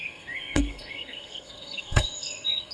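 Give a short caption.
Toy plastic carrots being set down one by one in a miniature toy trolley, each one a sharp knock.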